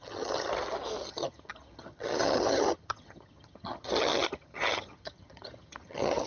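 Slurping and sucking at a bowl of fish in spicy broth and at a piece of fish held on chopsticks, in five noisy bursts, the first about a second and a half long and the rest shorter, with chewing in between.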